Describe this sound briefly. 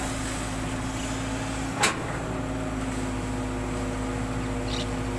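Hitachi long-reach excavator's diesel engine running steadily under hydraulic load, with scattered knocks and clanks from the boom and bucket as it digs and dumps mud.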